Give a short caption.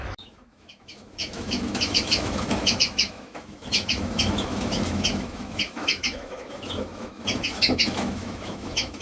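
A flock of domestic canaries in an aviary, chirping in short repeated bursts of calls over the fluttering of their wings.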